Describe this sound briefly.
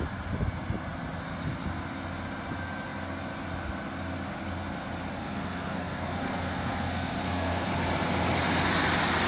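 British Rail Class 150 Sprinter diesel multiple unit passing close by, its underfloor diesel engines running under power.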